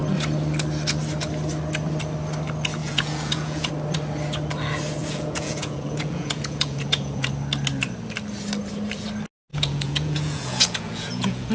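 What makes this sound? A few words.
eating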